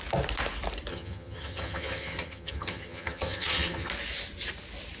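Stiff decorated paper journal pages being handled and turned: soft paper rustles with a few light taps, the sharpest about half a second in and again near four seconds in.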